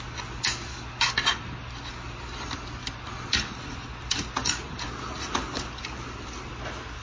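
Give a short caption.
Scattered small metallic clicks and taps of screws, a screwdriver and a metal headlight mount being handled as the light's side screws are taken out and it is fitted.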